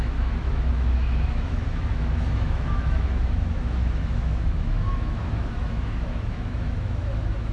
Cl., Medellín, Antioquia, Colombia - Baños Bloque 6
Descripción
Sonido tónico: líquidos
Señal sonora: Puertas cerrándose, canillas, inodoro
Micrófono dinámico (Celular)
Altura 1.20 cm
Duración 3:13
Grabado por Luis Miguel Henao y Daniel Zuluaga Pérez